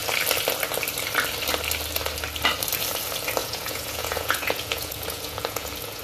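Chopped onion and whole spices sizzling in hot mustard oil in an aluminium pot: a steady hiss of frying, dotted with many small crackling pops.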